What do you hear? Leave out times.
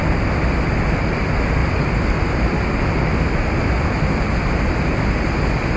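Steady outdoor rushing noise with a strong low rumble, even and unbroken, with no distinct events in it.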